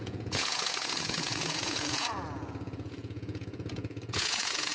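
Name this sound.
impact wrench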